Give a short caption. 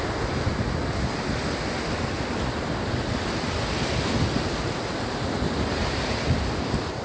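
Waves breaking on a sandy beach as a steady wash of surf noise that swells and eases a little, with wind rumbling on the microphone.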